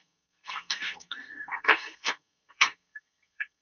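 A man muttering faintly under his breath in short broken bits, with a few small clicks near the end.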